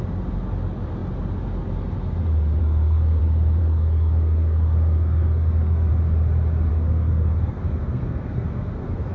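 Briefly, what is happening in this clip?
Steady low rumble of a car driving, with road and engine noise heard from inside the cabin.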